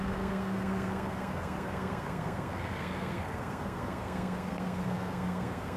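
Steady low drone of a distant engine over outdoor background noise, with a single faint click about five seconds in.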